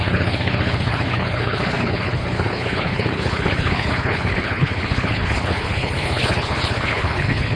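A steady engine hum runs throughout, with rough wind noise on the microphone over it.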